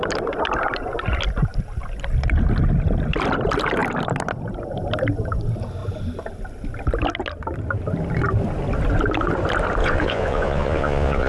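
Underwater scuba sound: divers' exhaled regulator bubbles gurgling and crackling in irregular gushes over a steady low rumble.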